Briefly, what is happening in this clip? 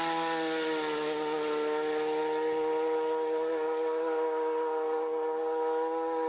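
Racing motorcycle engines held at high, near-steady revs, in several cut-together clips.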